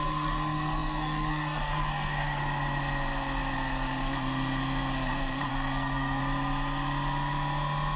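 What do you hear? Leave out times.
Yamaha FJR1300's 1298 cc inline-four engine pulling steadily at speed, its pitch easing down and climbing back up several times, with a steady rush of wind and road noise.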